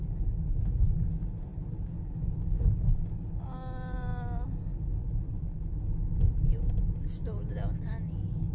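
Low, steady road and engine rumble inside a moving car's cabin. About three seconds in, a short high-pitched vocal sound is held for about a second.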